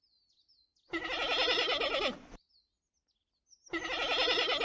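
Dromedary camel calling twice, each a long, wavering, bleating moan of about a second and a half.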